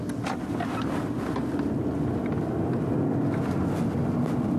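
Steady low rumble of a car heard from inside the cabin, engine and road noise, slowly growing a little louder, with a few faint clicks.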